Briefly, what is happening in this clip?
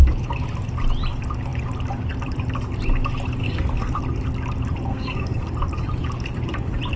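Thin water streams of a small fountain trickling and splashing into a basin, over a low steady hum.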